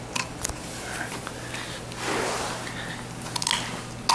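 Rottweiler puppy gnawing a rawhide chew: a few faint clicks at first, then sharp crunches near the end, two close together and one more, over a faint low hum.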